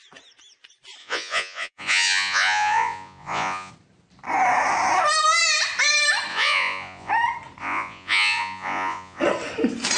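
Dogs whining, yipping and barking in many short high-pitched calls that bend in pitch, with a brief pause about three and a half seconds in. The first calls come from a husky; after the pause a French bulldog puppy calls repeatedly in wavering whines and yips.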